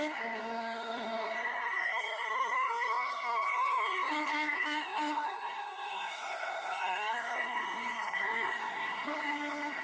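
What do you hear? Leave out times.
Several fire engine sirens wailing at once, their rising and falling tones overlapping at different speeds.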